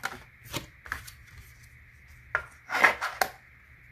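Oracle cards being handled and set into a slotted wooden card stand: about six short, sharp taps and clicks of card on wood, the loudest and longest about three seconds in.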